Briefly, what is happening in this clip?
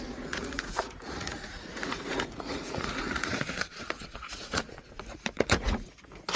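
Hand work with plastic sheeting and sheet-metal flashing: a utility knife cutting plastic sheeting away, with crinkling, scraping and knocks as the sheeting is pulled off and the metal fascia is handled. The sounds come in irregular spurts.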